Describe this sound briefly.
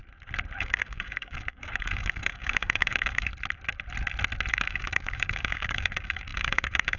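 Traxxas RC car driving through snow, heard from a camera mounted on the car.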